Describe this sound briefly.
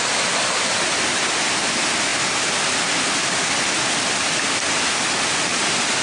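Stream or river water flowing, a steady even rushing hiss.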